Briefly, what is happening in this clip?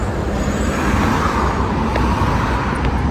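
City street traffic.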